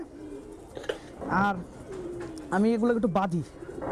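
Domestic pigeons cooing. There is a short falling call about one and a half seconds in and a longer, wavering call near the end.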